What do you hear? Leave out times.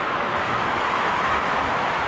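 Steady rushing outdoor noise.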